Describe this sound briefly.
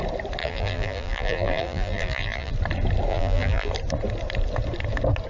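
Underwater sound picked up by a snorkeler's camera.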